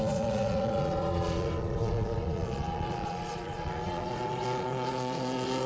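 Single-cylinder two-stroke petrol engine (Zenoah G-62) of a large radio-controlled Corsair model in flight, a steady propeller drone. It fades a little around the middle as the plane moves off, then grows louder again near the end.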